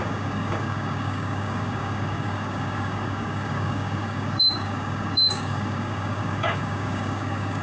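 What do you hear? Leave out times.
Steady electrical hum of an induction hob heating oil in a wok, with a few scattered clicks and knocks of a utensil against the pan.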